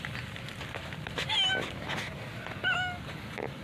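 A cat meowing twice, two short calls about a second and a half apart, with a few sharp clicks in between.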